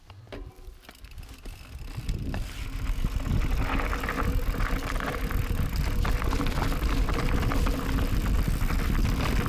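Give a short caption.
YT Capra AL 29er enduro mountain bike rolling fast down a rocky trail: tyres crunching over stones, with frequent knocks and rattles from the bike, under a deep rush of wind on the microphone.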